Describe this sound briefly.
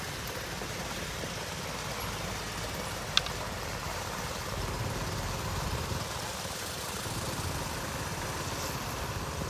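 Road-roller engines running with a steady low rumble while compacting fresh asphalt.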